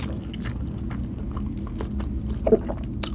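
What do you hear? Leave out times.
Close-miked eating of noodles: wet chewing and many small mouth clicks.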